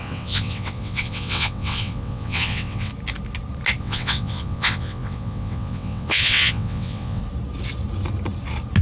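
Needle-nose pliers twisting the ends of a steel paperclip wire together through a PVC battery holder, with small scattered metallic clicks and scrapes, a louder crackle about six seconds in, and a couple of heavier thumps near the end.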